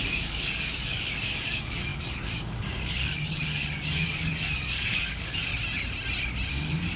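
Flock of feral parrots flying overhead, a continuous, loud chorus of harsh squawking, honking calls.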